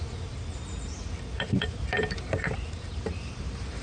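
A quick run of light clicks and taps, some with a short ring, as the drive wheel of a Scotch tension spinning wheel is fitted onto its wooden upright, over a faint outdoor background.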